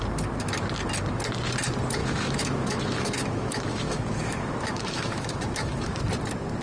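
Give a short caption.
Rapid, irregular light metallic clicks and clatter from a floor jack being worked under the front of a car to raise it.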